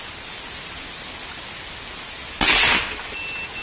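A CBC B57 .177 (4.5 mm) PCP air rifle fires a single shot about two and a half seconds in: one sharp crack with a short decay. A brief faint high beep follows.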